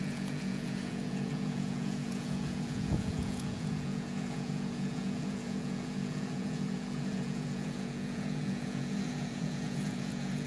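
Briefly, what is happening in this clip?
An engine running steadily with a low, even hum.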